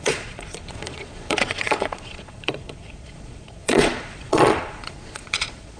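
Metal tubing clamps being unclipped and pulled off plastic resin-infusion tubing: a string of sharp clicks and snaps at uneven intervals, the loudest two a little past the middle.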